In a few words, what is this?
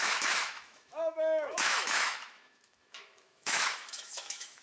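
gunshots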